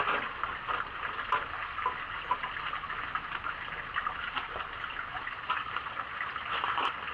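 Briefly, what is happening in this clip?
Sticks being handled and pushed into the feed opening of a rocket stove built into a charcoal grill: scattered small clicks and knocks.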